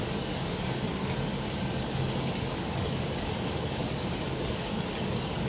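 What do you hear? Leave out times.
Steady cockpit noise of an Airbus airliner on short final: the rush of airflow around the flight deck mixed with the engines' low hum, even and unchanging.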